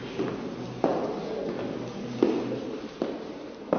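A few uneven footsteps knocking on a wooden parquet floor, four sharp steps with a short echo after each.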